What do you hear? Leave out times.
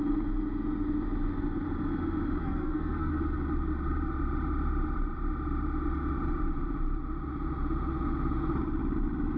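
Honda CB500F's parallel-twin engine running as the motorcycle rides along.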